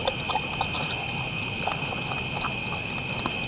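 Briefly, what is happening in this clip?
Steady chorus of night insects, a high two-toned drone, with irregular crunching and clicking of whitetail deer eating feed from bowls close to the microphone.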